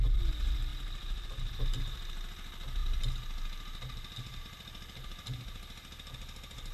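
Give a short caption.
Wind buffeting the microphone.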